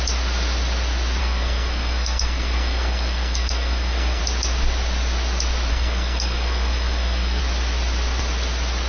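Computer mouse button clicking several times at uneven intervals, some clicks heard as a quick press-and-release double tick, over a steady low electrical hum.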